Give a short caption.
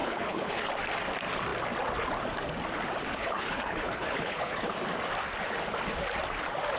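Steady splashing and trickling of water as a sea kayak is paddled under way: the paddle blades dip and pull through the sea and water washes along the hull.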